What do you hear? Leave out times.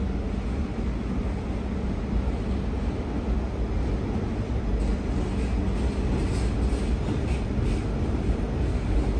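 R211S subway train rolling slowly past along the platform: a low rumble of wheels and running gear under a steady electrical hum, growing louder.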